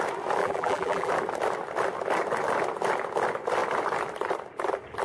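A crowd applauding: dense, rapid clapping from many hands that starts suddenly just after the start.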